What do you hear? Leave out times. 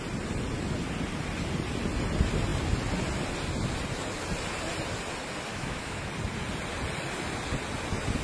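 Muddy floodwater of a rain-swollen stream rushing and churning steadily.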